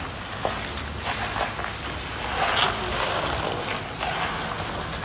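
Footsteps on wet concrete over a steady outdoor background noise, with a few scattered clicks.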